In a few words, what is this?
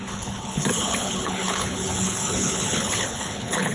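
keys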